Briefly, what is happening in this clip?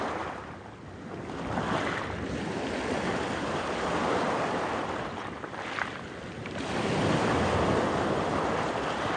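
Small sea waves breaking on a pebble beach and washing over the stones.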